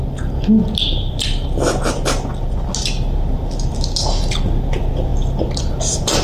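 Boiled prawn's shell being cracked and peeled by hand: a run of irregular small crackles and snaps, with a few sharper cracks.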